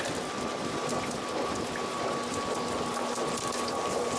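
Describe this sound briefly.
Multiplier fishing reel being cranked steadily against a heavy load on the line, its gears whirring.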